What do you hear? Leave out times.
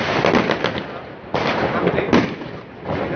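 New Year's fireworks going off.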